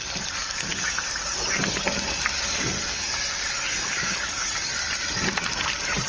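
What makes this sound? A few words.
water spray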